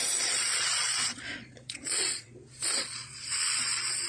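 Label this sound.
steam hiss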